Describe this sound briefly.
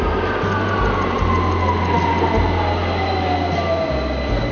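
Underground train pulling into the station: a steady rumble of wheels on the rails under a single whine that falls slowly in pitch as the train slows.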